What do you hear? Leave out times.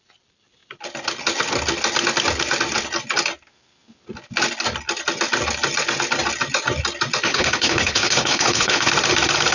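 Manual black-head sewing machine stitching.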